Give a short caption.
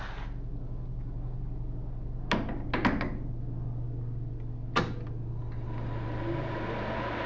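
Boxford metal lathe with sharp clicks from its controls, its spindle and chuck spinning up with a rising whine and running at a steady pitch.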